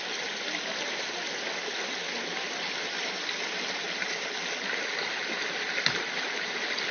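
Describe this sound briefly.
Steady rushing of a small stream flowing over rocks.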